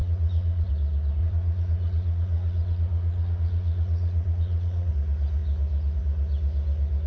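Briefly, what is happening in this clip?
Diesel locomotive standing and idling: a steady, loud low rumble with a fine regular pulse and a faint steady hum above it.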